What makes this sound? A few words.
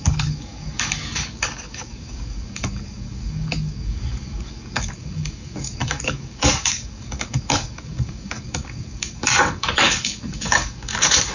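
tools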